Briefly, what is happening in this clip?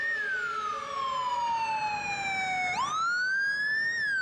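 Sirens of emergency vehicles on an emergency run, here an ambulance and a fire engine. First a two-tone siren alternating between two pitches.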